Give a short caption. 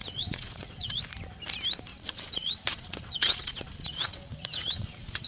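A steady high-pitched insect chorus.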